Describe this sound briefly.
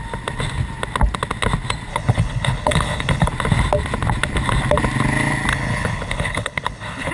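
Dirt bike riding over a rough, rutted dirt track, with irregular knocks and clatter from the bike and its handlebar camera mount over a low rumble.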